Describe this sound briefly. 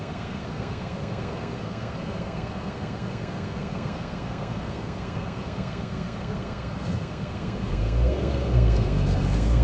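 Vauxhall Agila heard from inside the cabin: the engine idles quietly while stopped.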